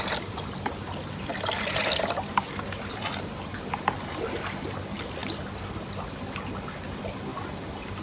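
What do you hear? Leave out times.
Water trickling and dribbling over a wet concrete floor.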